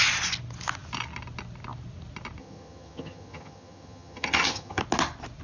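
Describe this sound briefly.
A plastic DVD case being handled.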